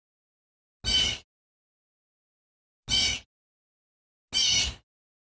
Sound effects > Animals
A blue jay calling and crying with some birds at some takes.